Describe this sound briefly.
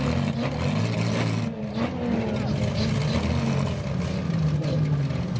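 Several demolition derby cars' engines revving hard at once, their pitches rising and falling as the cars push and spin their wheels. A few sharp crashes break through as cars ram each other.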